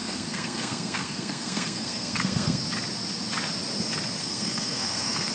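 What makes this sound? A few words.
horse hooves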